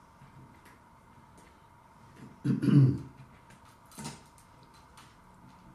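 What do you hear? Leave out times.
Metal fork clinking and scraping against the pie tray in light, irregular ticks.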